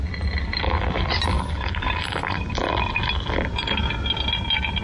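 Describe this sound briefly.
Hot water poured in a thin stream from a metal mug onto ground coffee in a collapsible pour-over filter, just wetting the grounds before the main pour.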